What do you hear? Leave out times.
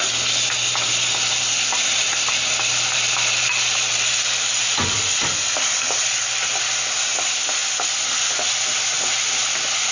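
Rice frying in hot oil in a pan, stirred and scraped with a wooden spoon in many small clicks.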